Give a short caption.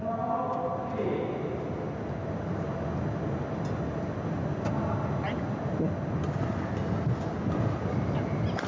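A badminton rally: rackets hit the shuttlecock with a few sharp cracks over steady hall and crowd noise. It ends with players' shouts as the point is won.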